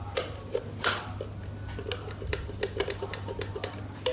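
Irregular light clicks and taps, the sharpest just after the first second, over a steady low hum.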